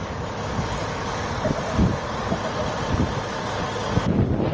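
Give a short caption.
Emergency vehicles' engines idling steadily, with wind buffeting the microphone in low rumbling gusts.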